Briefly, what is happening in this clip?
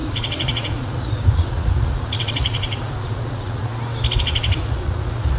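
Outdoor chirping.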